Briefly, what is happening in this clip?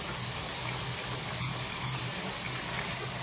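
Steady hissing rush of hot melted beeswax and water in a wax-rendering kettle, with a low hum underneath.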